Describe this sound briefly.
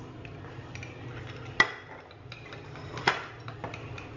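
Chopsticks beating eggs and chopped green onion in a ceramic bowl: quick light clicking against the bowl.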